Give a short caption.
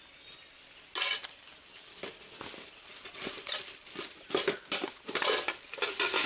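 Scattered short clinks, knocks and rustles of objects being handled.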